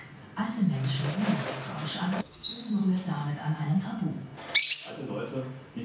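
A pet lovebird giving three short, shrill chirps: one about one and a half seconds in, a slightly longer one that steps down in pitch at about two and a half seconds, and a loud one near the five-second mark. A man's voice talks low in the background.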